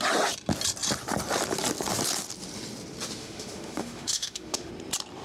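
A sealed trading card box being cut open with a cutter and handled. Crinkling and scraping of the wrapping in two bursts in the first half, with scattered clicks and taps of the box against the counter throughout.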